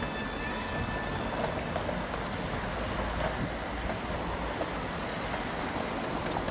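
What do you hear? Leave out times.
Street traffic with a tram going by on its rails.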